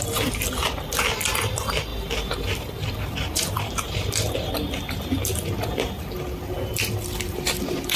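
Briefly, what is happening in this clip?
A person chewing food close to the microphone, with many short, irregular crunches and mouth clicks.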